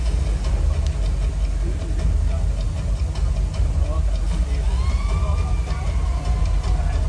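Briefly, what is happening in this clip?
Steady, loud rushing of water pouring from an overhead rain effect onto a pool, heavy in low rumble, under the scattered chatter of a large seated crowd.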